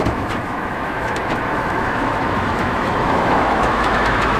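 Steady rushing background noise, like distant traffic, slowly growing louder with a low rumble underneath, and a few faint clicks near the start.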